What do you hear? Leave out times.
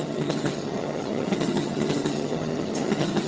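Amtrak passenger train led by GE P42DC Genesis diesel locomotives passing at speed.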